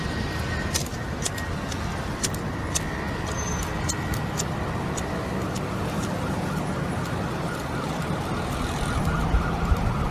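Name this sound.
street ambience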